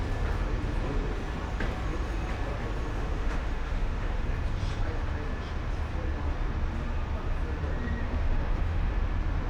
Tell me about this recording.
ideling at Mannheim Haupbahnhof, waiting for a connecting train to Salzburg, strolling around shopiing areas, pedestrian underpass and so on, (Sony PCM D50, Primo EM172)